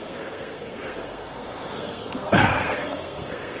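Concept2 rowing machine's air-resistance flywheel running with a steady whoosh during easy rowing, and about two and a half seconds in a short voiced exhale, falling in pitch, from the rower.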